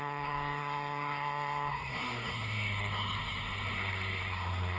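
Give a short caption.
RC model plane's motor and propeller running close by at changing throttle.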